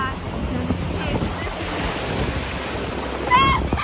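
Ocean surf breaking and washing in over shallow water, foaming around a person lying in it, with wind on the microphone. A short voice sound comes at the start and again near the end.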